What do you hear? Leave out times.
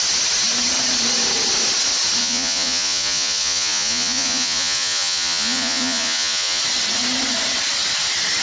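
Dairy milking machine running with a loud, steady hiss of vacuum and air.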